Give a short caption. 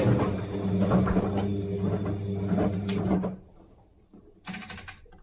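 Siemens WD14H420 washer-dryer running.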